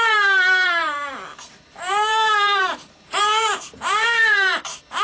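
Infant crying hard in a string of loud wails. The first wail is the longest and drops in pitch at its end, and shorter wails follow about once a second.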